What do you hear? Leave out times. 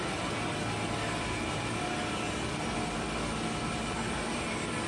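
Steady drone of a bank of large supercritical CO2 extraction machines running together, with several constant tones mixed into the even machine noise.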